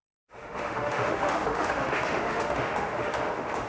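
Audience applauding, starting abruptly about half a second in and holding at a steady level.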